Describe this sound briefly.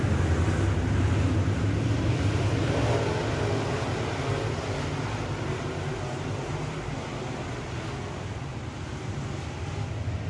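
A field of dirt late model race cars running around a dirt oval, their V8 engines a deep, continuous rumble.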